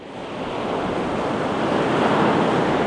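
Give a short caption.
Pacific Ocean surf breaking on a beach.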